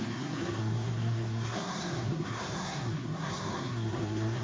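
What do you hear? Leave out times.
Ford AU Falcon's compound-turbocharged 4.0-litre straight-six running at a steady low idle as the car creeps forward, with a few short bursts of hiss over it.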